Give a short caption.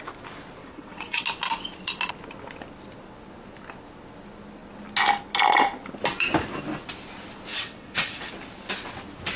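Chopsticks clicking and scraping on ceramic plates, with a few short ringing clinks, and a glass being handled, amid small eating sounds. The clicks come in bunches.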